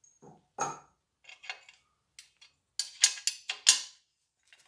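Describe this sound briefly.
Irregular sharp metal clinks and short rattles of hand tools and bolts as a wheeled steel cradle is unbolted from a V8 engine block.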